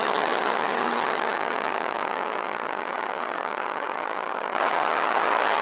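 Steady outdoor background rush, with no distinct pecking taps standing out; the noise jumps suddenly louder a little before the end.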